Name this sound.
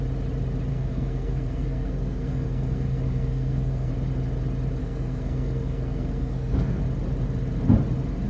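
engine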